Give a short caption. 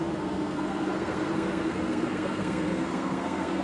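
Robot vacuum cleaner running, its suction motor giving a steady hum with a held tone, turned up to a higher speed for carpet.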